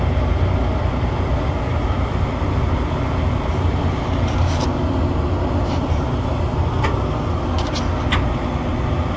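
Boiler firing on a call for heat: a steady burner rumble and hum, running quietly with no rattle, which is the sign that this boiler is not the source of the noise being traced. A few short ticks come in the second half.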